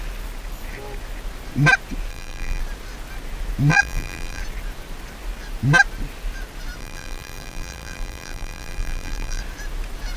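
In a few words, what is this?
goose call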